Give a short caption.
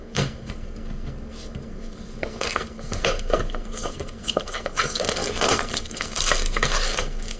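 Plastic wrapper of a trading card pack crinkling and tearing as gloved hands rip it open and work the cards free. It starts with a few scattered clicks and taps.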